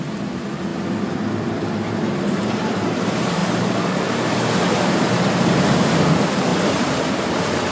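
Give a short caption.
Speedboat under way.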